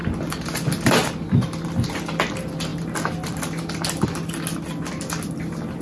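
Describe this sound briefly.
Irregular light clicks and crackles of a clear plastic cake-container lid being handled and pried open.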